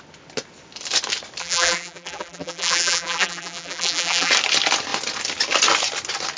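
Baseball card pack wrapper being torn open and crinkled by hand: irregular crinkles and rips starting about half a second in.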